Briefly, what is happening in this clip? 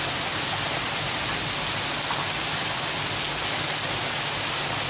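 Heavy thunderstorm rain pouring down steadily in an even, unbroken hiss.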